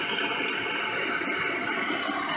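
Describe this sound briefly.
Handheld gas torch burning with a steady rushing hiss, played on a crucible to keep the silver molten while it is poured.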